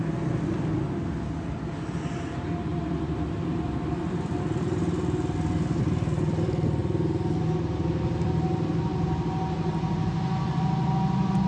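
Class 70 diesel freight locomotive approaching with a tank train. Its engine is a low, steady sound that grows steadily louder, with a higher whine coming in about halfway through and an even throb near the end.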